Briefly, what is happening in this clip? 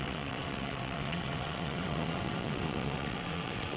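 Yamaha MT-10's crossplane inline-four with an Akrapovič exhaust running at a steady cruise under a constant rush of wind and road noise.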